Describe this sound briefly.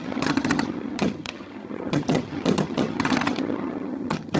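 Fireworks going off.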